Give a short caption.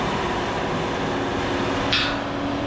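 Link-Belt LS-4300 tracked excavator's diesel engine running under load as it digs and loads, its note shifting in pitch as the boom and bucket work.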